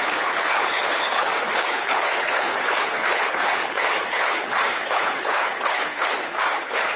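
A theatre audience applauding, a dense clapping that thins and settles into a rhythmic clap of about three beats a second.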